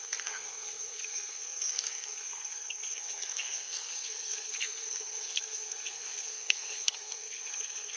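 Steady high-pitched drone of insects, with scattered faint clicks and ticks.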